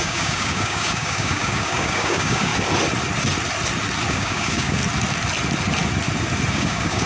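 Steady low rumbling of wind buffeting the microphone, with a few faint crinkles of plastic accessory bags being set down about two and a half to three and a half seconds in.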